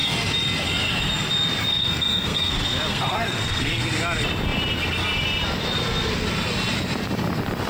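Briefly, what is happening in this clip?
Steady rumble of a two-wheeler ride through city traffic, with road and engine noise and wind on the microphone, and a few brief high tones.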